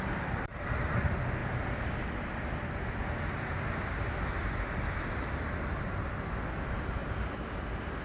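Steady outdoor background noise: wind on the microphone over a low traffic rumble. It drops out for an instant about half a second in.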